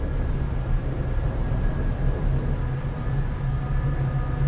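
Hurricane wind blowing with a steady deep rumble, with faint steady whistling tones above it.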